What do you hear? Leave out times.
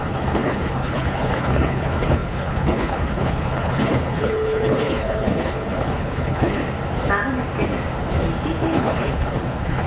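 Diesel railcar running at speed, heard from inside the carriage: a steady low engine drone under the rumble of the wheels on the rails, with occasional light clicks from the track.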